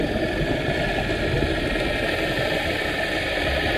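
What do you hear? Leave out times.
Engine drone heard underwater, steady.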